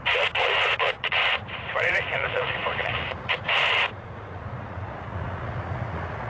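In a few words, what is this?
jet airliner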